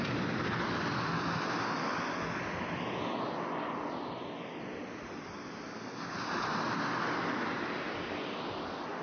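Small tropical surf breaking and washing up a sandy beach in two waves: one swells in sharply at the start, and a second comes about six and a half seconds in. The sound is panned around the listener with 8D audio processing.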